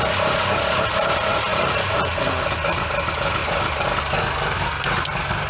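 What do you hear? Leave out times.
Mercury outboard motor running steadily at a slightly raised idle, warming up on its first cold start after sitting all winter.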